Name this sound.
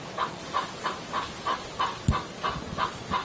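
model locomotive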